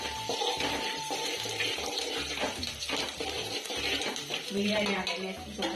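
A metal spoon stirring and scraping sliced onions and green chillies frying in oil in an aluminium pot, with repeated scrapes of metal on metal.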